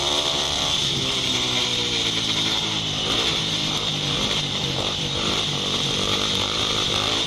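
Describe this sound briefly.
Upright solo grasstrack racing motorcycle engine at full race pace, its pitch climbing and dropping several times as the rider drives down the straights and backs off into the bends, over a steady high hiss.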